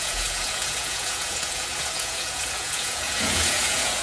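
Tomatoes, onions and sweet pepper frying in olive oil in a pan: a steady sizzling hiss.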